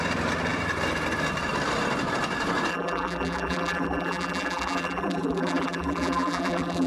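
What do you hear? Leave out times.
John Fowler steam traction engine driving along, a loud, continuous rattling clatter of its motion and gearing.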